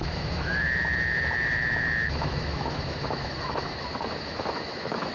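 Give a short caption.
Crickets chirping steadily in the evening.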